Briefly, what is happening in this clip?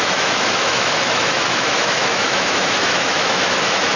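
Steady rushing noise of a fish-processing line, machinery and running water spraying over conveyors and chutes together.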